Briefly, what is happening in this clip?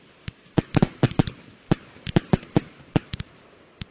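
Nydia 16-shot consumer fireworks battery firing.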